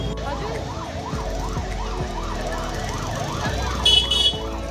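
A siren wailing up and down quickly, about two and a half sweeps a second. About four seconds in, a short, loud, shrill high tone sounds twice.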